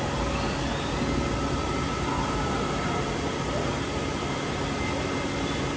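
Steady machine-shop background noise: a constant hum of running machinery with a few steady tones over it.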